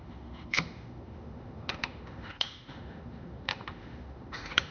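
Metal engine parts clinking as they are handled and slid onto a rotary engine's eccentric shaft: about eight short, sharp metallic clicks, irregularly spaced.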